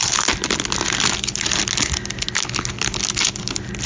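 Plastic packaging of a clear stamp set crinkling and crackling as it is handled and turned over in the hands, in a run of irregular crackles.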